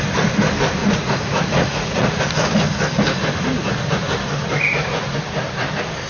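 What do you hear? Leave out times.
A steam-hauled train of vintage carriages rolls past, its wheels clattering over rail joints and pointwork.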